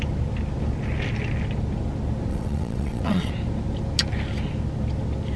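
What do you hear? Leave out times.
A woman's burp, brought on by sips of carbonated orange soda, over a steady low rumble inside a car.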